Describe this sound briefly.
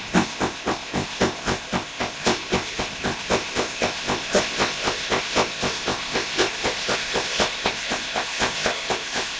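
Steam locomotive whistles, each a chord of several notes.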